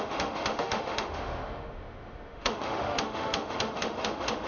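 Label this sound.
handgun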